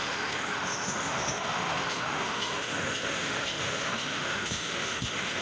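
Belt-driven metal-spinning lathe running steadily while a long steel bar is pressed against a spinning aluminium pot to form it, a steady grinding noise with a few sharp knocks.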